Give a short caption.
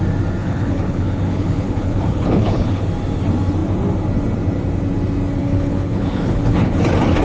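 Diesel engine of a Sumitomo 490 excavator running steadily, heard from inside its cab, as the bucket digs.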